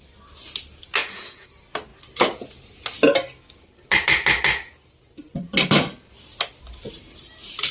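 Metal serving spoon knocking and scraping against a large aluminium cooking pot, with the pot's lid clattering: a string of separate clinks, with a quick run of ringing strikes about three and a half seconds in and another loud knock about two seconds later.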